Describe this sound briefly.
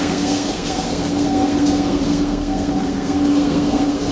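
KONE traction elevator cab in travel: a steady hum and low rumble of the moving car and its drive.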